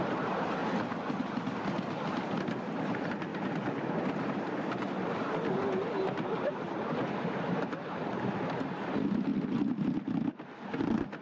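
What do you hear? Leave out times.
Running noise of a 7.25-inch gauge miniature railway train heard from one of its passenger cars.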